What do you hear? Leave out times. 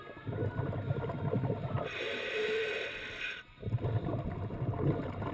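Scuba diver breathing through a regulator underwater.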